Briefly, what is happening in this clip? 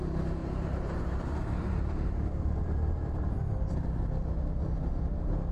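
Suzuki GS150 motorcycle's 150 cc single-cylinder engine running steadily at highway cruising speed, with steady road and wind noise.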